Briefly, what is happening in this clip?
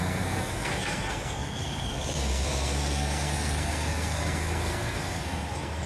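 Street traffic passing.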